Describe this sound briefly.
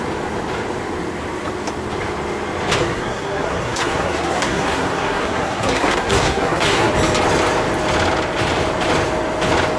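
Inside the cab of a MAN TGE van on the move: its 2.0 four-cylinder turbodiesel running under steady road and tyre noise, with a few sharp knocks and rattles.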